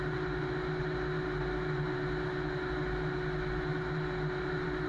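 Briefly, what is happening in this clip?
Steady jet engine and airflow noise heard inside a MiG-31BM's cockpit.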